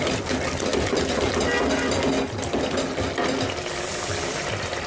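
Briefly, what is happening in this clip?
Spinach and meat bubbling in a pot as it is stirred with a spoon.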